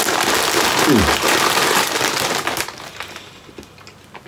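A crisp packet of Walkers Baked Wotsits crinkling loudly as it is handled for about three seconds, then going almost quiet.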